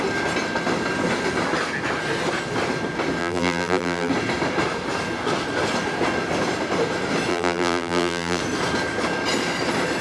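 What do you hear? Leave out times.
Freight train of covered hopper and grain cars rolling steadily past, its wheels clacking over the rail joints. A thin steady high tone runs under the rolling noise.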